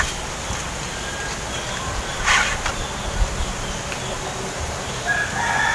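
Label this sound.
rooster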